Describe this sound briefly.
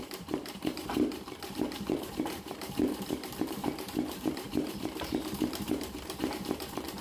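Sewing machine stitching free-motion embroidery, the needle clattering rapidly through fabric stretched in an embroidery hoop.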